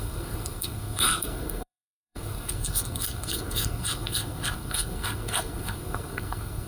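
The cap of a small plastic lip balm tube pulled off with one sharp click about half a second in, followed by a run of faint light ticks from handling the plastic tube.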